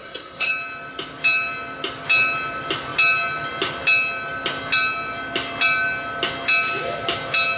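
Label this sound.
train horn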